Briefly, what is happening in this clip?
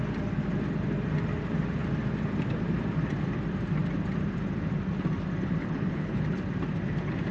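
Engine and drivetrain of a 2018 Coachmen Leprechaun Class C motorhome, heard from inside the cab while it drives across wet beach sand.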